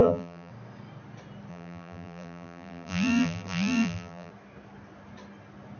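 Two short whining calls about half a second apart, each rising then falling in pitch: an animal's whine, heard over a faint steady hum.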